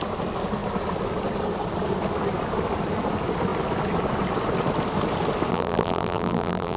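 Muddy floodwater from the rising Subarnarekha River rushing steadily over grassy ground, a continuous even water noise.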